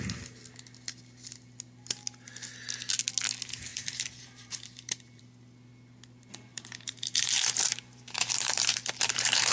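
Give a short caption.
Foil wrapper of a Pinnacle baseball card pack being torn open and crinkled by hand.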